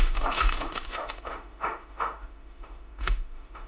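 A trading-card pack wrapper being torn open and crinkled by hand, loudest in the first second. Lighter rustles and clicks follow as the cards are handled.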